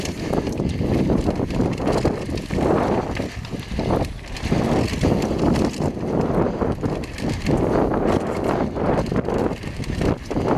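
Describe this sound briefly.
Downhill mountain bike running fast over a dirt and gravel trail: tyres scrabbling on loose ground and the bike rattling and knocking over bumps continuously, with wind rumbling on the microphone.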